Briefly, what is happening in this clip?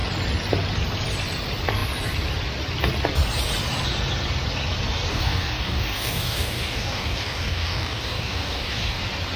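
Hot oil sizzling steadily in a deep fryer as large breaded chicken cutlets fry, over a steady low rumble, with a few light clicks of metal tongs.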